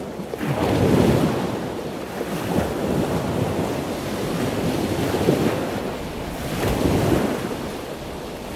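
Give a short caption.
Wind buffeting the microphone.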